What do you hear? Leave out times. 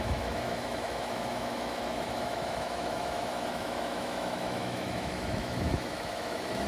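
A 1989 Mazda 323's four-cylinder engine idling steadily on its first run with a freshly fitted timing belt, the timing covers still off.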